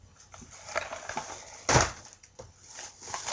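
Scattered handling noises as a candy box is moved about in the hands, with one louder dull thump a little after one and a half seconds in.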